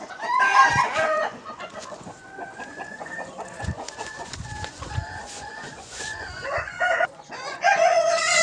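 Domestic chickens clucking, with a rooster crowing: a loud call about half a second in and another near the end, and fainter calls between.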